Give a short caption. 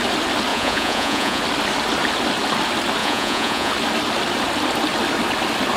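Water pouring steadily out of a drainage pipe into a canal, a constant rushing splash, with a few short clicks over it.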